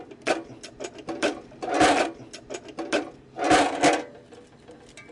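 Clicks, clunks and metal rattles of a new metal chop saw being handled as its cutting head is worked up by the handle. Two longer, louder rattles come about two and three and a half seconds in.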